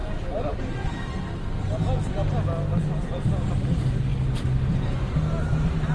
paris, rue brisemiche, hip hop and skater place
some hip hop dancer in front of a ghetto blaster disco machine. a single drunken skater crossing the place. In the background the fountain and a watching crowd.
international cityscapes - social ambiences and topographic field recordings